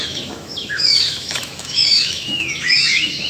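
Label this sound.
rooster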